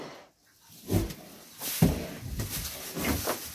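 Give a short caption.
A heavily pregnant sow grunting in short, repeated low grunts as she roots about in straw bedding, with straw rustling. She is restless close to farrowing.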